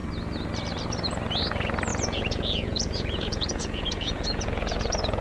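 Helicopter hovering, its rotor and engine making a steady low hum, with many birds chirping quickly and continuously over it.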